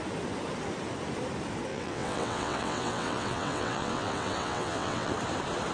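Fast-flowing river rapids rushing, a steady noise that grows a little louder about two seconds in.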